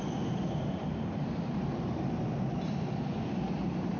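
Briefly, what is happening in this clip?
Go-kart engines running steadily as several karts lap an indoor track, a loud continuous drone in a large hall.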